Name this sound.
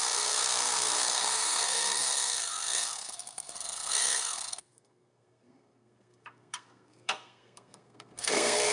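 power tool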